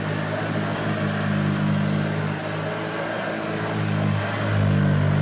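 1976 Hoover Junior upright vacuum cleaner running as it is pushed over a rug: a steady low motor hum over the rush of air and the brush roll on the carpet, swelling and easing slightly as it moves back and forth.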